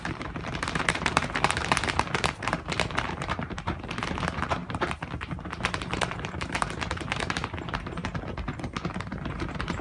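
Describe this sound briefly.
Shih Tzu puppy scratching very fast with her paws: a long run of rapid clicking scratches, a pause with a few short bursts.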